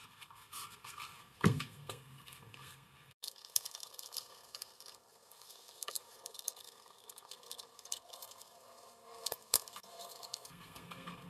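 Hands handling an opened aluminium instrument chassis and its circuit boards: scattered clicks, scrapes and light knocks, with a sharp click about one and a half seconds in and two more close together near the end.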